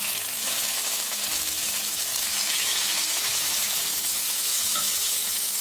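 Thinly sliced pork chops searing in hot olive oil in a frying pan, a steady sizzle as they brown.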